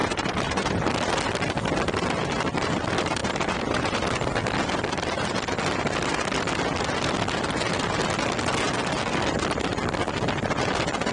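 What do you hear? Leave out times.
Small aircraft engine and propeller running steadily at low power as the plane rolls and taxis on grass, mixed with wind buffeting the microphone.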